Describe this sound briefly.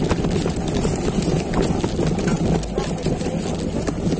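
Mountain bike riding down a rough dirt trail: a continuous rumble with frequent rattles and knocks from the bike over the bumps.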